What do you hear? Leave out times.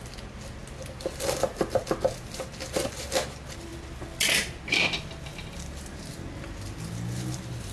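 Knife chopping lemongrass on a cutting board.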